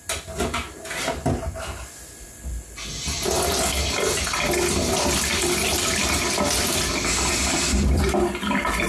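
Kitchen tap running into a stainless steel sink as hands are rinsed under the stream, starting about three seconds in. A few light knocks come before it.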